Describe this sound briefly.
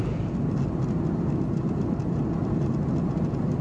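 Airliner cabin noise inside an Airbus A330-300 in cruise: a loud, steady, low rumble and hiss of engines and airflow.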